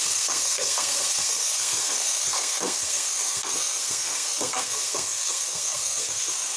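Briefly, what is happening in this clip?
Vegetables sizzling as they fry in oil in a metal kadai, with a spoon stirring and scraping against the pan in short clicks and taps.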